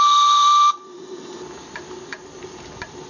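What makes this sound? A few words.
steam whistle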